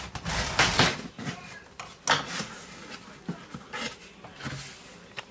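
A cardboard shipping box being opened by hand: a loud scraping, tearing rush about half a second in, then knocks and rustles of cardboard, with a couple of sharp clicks near the end.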